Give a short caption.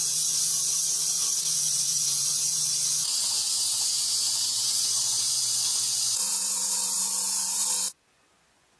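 Belt grinder grinding a steel sword blade: a loud, steady hiss of the abrasive belt on the steel over the motor's hum.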